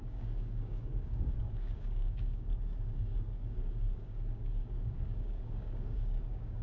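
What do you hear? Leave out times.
Steady low rumble of riding a bicycle along an asphalt street: wind buffeting the microphone and tyre and road noise, with a few faint ticks.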